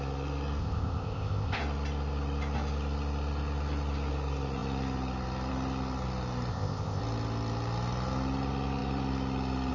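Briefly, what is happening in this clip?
Vintage Lima cable-operated power shovel's engine running steadily as the shovel digs sand.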